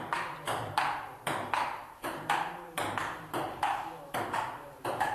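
Table tennis rally: the ball clicking back and forth between the bats and the table in a quick, even rhythm, about two and a half hits a second.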